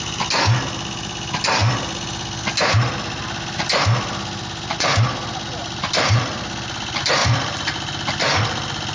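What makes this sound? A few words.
pile driver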